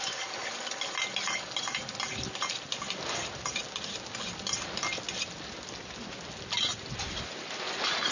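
Beaten egg with chopped onion hits hot oil in an aluminium wok and sizzles steadily, with a spoon clinking and scraping against a steel bowl as the egg is scraped out. A louder knock comes near the end.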